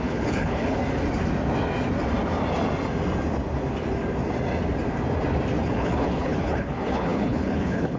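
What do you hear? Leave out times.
Long double-stack container train of well cars rolling past: a steady, loud rumble of steel wheels on rail with rhythmic clacking over the rail joints.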